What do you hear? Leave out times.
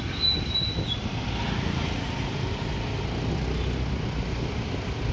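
Steady engine and road rumble from a moving vehicle in city traffic.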